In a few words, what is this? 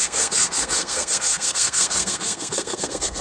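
scrubbing brush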